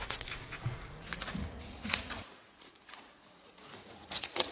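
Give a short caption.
Protective foam strips, tape and plastic film being peeled and pulled off a new car's bodywork: an irregular run of crackling, tearing and crinkling with sharp clicks.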